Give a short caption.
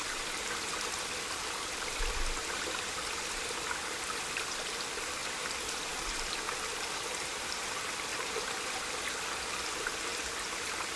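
Small mountain stream flowing and trickling, a steady rush of water. A few brief low rumbles break in.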